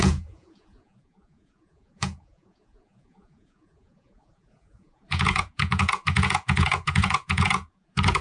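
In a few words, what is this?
mechanical keyboard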